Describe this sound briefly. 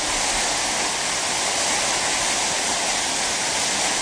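Waterfall: a steady, dense rush of falling water.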